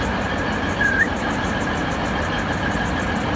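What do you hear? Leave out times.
Hunter railcar diesel multiple unit idling at the platform.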